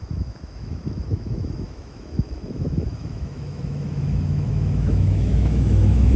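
Handling knocks and bumps, followed by the low rumble of a motor vehicle that grows steadily louder over the last few seconds. A faint steady insect chirring runs high underneath.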